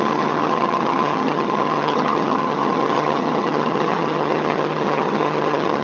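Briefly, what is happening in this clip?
Hitachi Zaxis 210F amphibious excavator's diesel engine running steadily, with a few steady tones over the rumble and occasional short knocks.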